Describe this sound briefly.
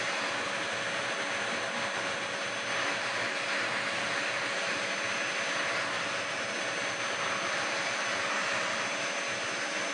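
Vacuum cleaner running steadily, its hose and brush nozzle drawn over a dog's coat to pick up shed hair. A constant rush of air with a thin high whine over it.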